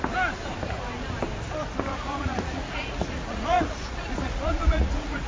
London, Great Britain. - Christmas in Trafalgar Square 2012-Crashed by a man with a different opinion.
Christmas in Trafalgar Square, London 2012. The whole ceremony crashed by a man with a different opinion about the celebration going on, shouting out his messages to the crowd. First a civilian and the salvation army followed him around the square then a police women on a horse. In the end a police car came and he gave up.
Recorded with a Zoom H4n.